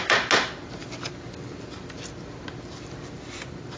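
Three quick sharp taps in the first half second as cardstock is knocked against a plastic embossing-powder tray to shake off excess copper embossing powder, followed by faint handling sounds of paper.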